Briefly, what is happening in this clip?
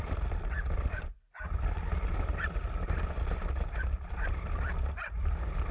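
Steady low rumble of a radio-controlled toy car driving over rough concrete, heard through the action camera mounted on it, with a dog barking now and then.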